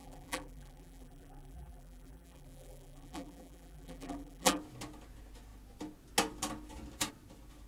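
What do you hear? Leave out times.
Hands handling a steel computer case and a mesh dust filter.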